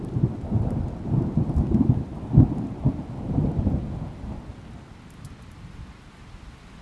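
A loud clap of thunder that breaks right at the start and rolls on for about five seconds before fading, over steady rain.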